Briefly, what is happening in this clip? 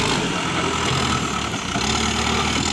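Diesel engine of a Manitou backhoe loader running steadily while it works, its note shifting a few times, with occasional knocks.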